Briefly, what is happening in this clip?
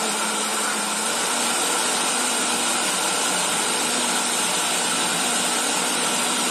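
Countertop electric blender running, loud and steady, grinding a thick mash of green corn kernels, sausage, garlic and a little water.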